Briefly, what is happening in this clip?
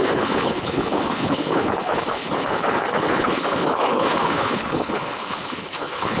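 Wind buffeting the microphone of a chest-mounted action camera during a mountain-bike descent, mixed with the mountain bike's tyres rolling over a dry dirt and leaf trail and short rattles from the bike.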